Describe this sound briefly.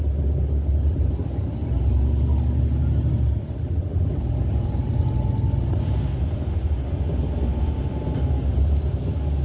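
Inside the cabin of a 2008 NABI 40-SFW transit bus under way.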